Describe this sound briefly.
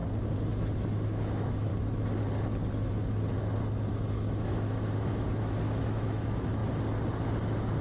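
Motorcycle engine running steadily at cruising speed, with wind and road noise.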